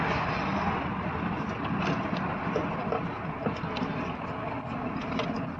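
Light, scattered clicks and taps of wires and a plastic fuse socket being handled and fitted together by hand, over steady background noise.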